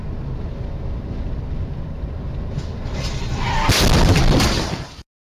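Dashcam recording of a car's road and wind rumble at highway speed. About three seconds in, a car crash: a loud jumble of impacts and scraping, loudest around three and a half seconds in. It cuts off suddenly about a second and a half later.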